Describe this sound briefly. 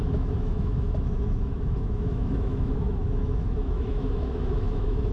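Steady rumble of wind on the microphone and tyre-on-road noise from a bicycle riding along a paved avenue.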